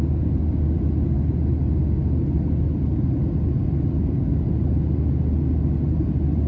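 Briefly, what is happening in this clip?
Steady engine and airflow rumble inside the cabin of a Boeing 737-800 climbing out after takeoff, from its CFM56-7B turbofans, with a faint steady high whine over it.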